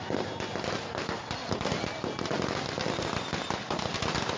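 Firecrackers going off on the ground in a rapid, continuous run of sharp cracks.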